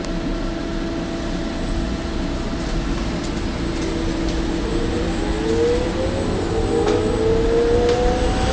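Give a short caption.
Inside a shuttle minibus: a steady hum and low rumble while it stands at a red light.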